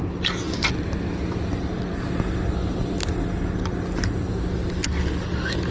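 Steady outdoor background noise with a constant low hum, broken by a few brief sharp clicks from a baitcasting rod and reel being handled.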